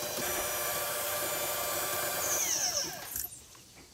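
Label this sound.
hand mixer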